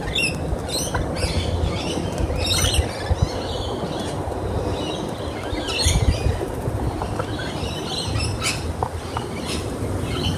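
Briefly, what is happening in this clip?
Rainbow lorikeets chirping and chattering in short, high-pitched calls while they feed at a seed dish, with scattered sharp clicks among the calls.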